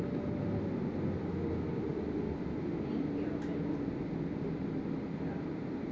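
City bus interior noise while riding: steady engine and road rumble with a faint drivetrain whine that drops a little in pitch partway through, and one brief click about three and a half seconds in.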